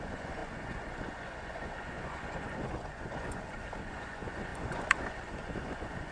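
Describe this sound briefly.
Dog sled gliding over packed snow, a steady rushing noise of runners on snow with wind on the microphone.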